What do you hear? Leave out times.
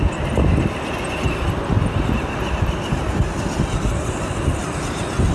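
Wind buffeting the microphone over breaking surf.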